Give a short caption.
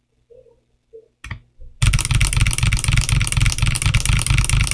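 A stock Machenike K500F mechanical keyboard with Ice tactile switches and polycarbonate OEM-profile keycaps being typed on fast.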